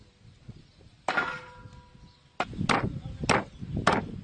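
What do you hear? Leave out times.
Steel meat cleaver chopping raw chicken wings on a wooden chopping block. A few separate strikes leave the blade ringing briefly.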